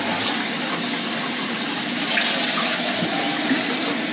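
Tap water running into a sink while a soaked dish is rinsed out under the stream; the splashing gets brighter about halfway through.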